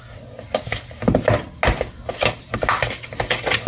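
Wooden spoon stirring thick creamed butter and sugar in a stainless steel mixing bowl by hand, knocking and scraping against the bowl in irregular strokes, roughly three a second, starting about a second in.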